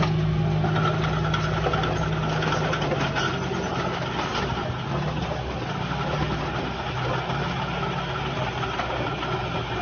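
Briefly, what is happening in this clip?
Diesel engines of a dump truck and a small crawler bulldozer running steadily.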